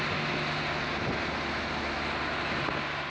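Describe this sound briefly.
Engine and road noise heard from inside a moving vehicle on a highway: a steady low engine hum under a wash of tyre and wind noise.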